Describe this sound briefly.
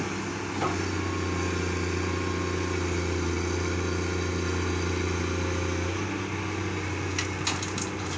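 Komatsu PC210 excavator's diesel engine running under load as it works.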